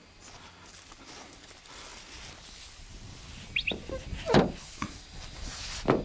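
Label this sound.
wind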